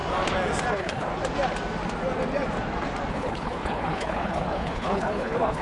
Piazza S.Giovanni
People are screaming against police throwing tear gases